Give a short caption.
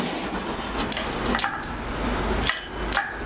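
Harbor Freight 1-ton hydraulic shop crane being pumped by its handle to hoist a roughly 500-pound air compressor.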